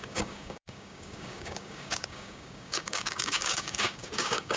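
Plastic slime tub being handled: a quick run of sharp light clicks and crackles, starting about three seconds in, as the container is picked up and its lid worked.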